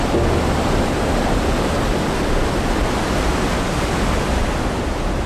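Lake Michigan waves breaking and washing up on the shore, a steady rushing surf.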